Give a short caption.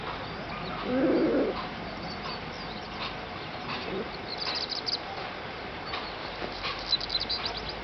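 Birds.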